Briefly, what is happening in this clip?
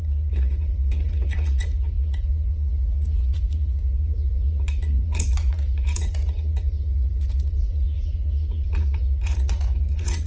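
Whole dried cloves clicking and rattling as they are dropped one by one into a small plastic bottle and shuffled in the palm: irregular light ticks in small clusters, over a steady low hum.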